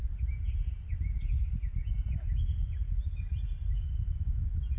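Outdoor background: a fluctuating low rumble on the microphone, with birds calling in many short, high chirps.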